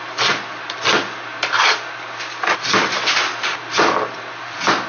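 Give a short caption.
Ceramic-coated chef's knife cutting raw potato, onion and carrot on a cutting board.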